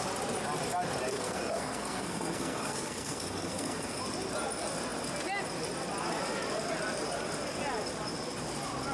Santigo de Cuba, delante de mercado
Santiago de Cuba, Cuba, 8 August 2004, ~18:00